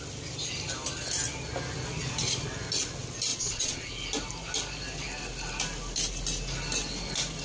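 Isaw deep frying in hot oil in a metal wok with a steady sizzle, while a metal ladle stirs it and knocks and scrapes against the wok in repeated sharp clinks, about two a second.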